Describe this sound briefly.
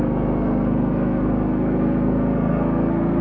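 Ducati Multistrada 1200S's V-twin engine running as the bike is ridden along.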